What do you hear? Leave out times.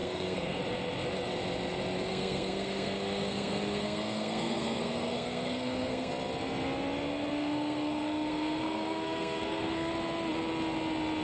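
Road-racing motorcycle engine running hard at high revs on track.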